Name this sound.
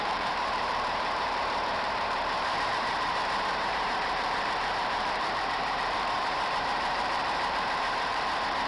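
loader engine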